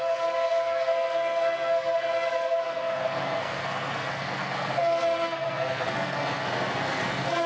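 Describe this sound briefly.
Norfolk Southern PR43C diesel locomotive's multi-chime air horn blowing for a grade crossing.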